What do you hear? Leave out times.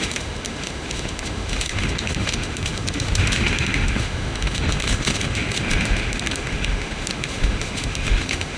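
Hunter walking through snow-dusted dry grass and brush.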